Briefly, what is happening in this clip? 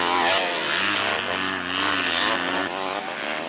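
Motocross dirt bike engines revving hard, their pitch climbing and dropping again and again with throttle and gear changes, with several bikes overlapping at times.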